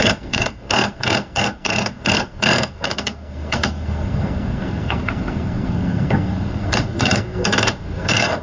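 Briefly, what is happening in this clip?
Old Hasler Bern railway speedometer's gear mechanism clicking with a metallic ring as it is worked by hand.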